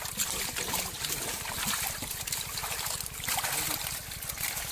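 Live fish thrashing and splashing in shallow water inside a hauled-in fishing net, with water splashing and dripping as hands scoop them into a plastic basket.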